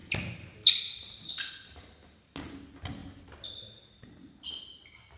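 A ball being caught and thrown back with sharp slaps, about nine in all, while sports shoes squeal in short high chirps on a sports-hall floor during quick footwork.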